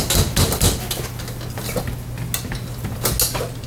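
Metal frame parts of a military folding cot clicking and knocking as the end bar is worked into place: a quick run of four or five sharp knocks in the first second, then scattered lighter clicks.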